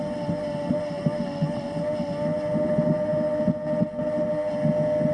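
Radio-controlled model excavator's electric drive whining at a steady pitch while its upper body slowly slews, with an irregular low clatter underneath.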